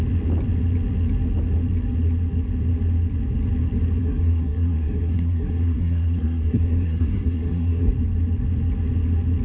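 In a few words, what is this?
bicycle riding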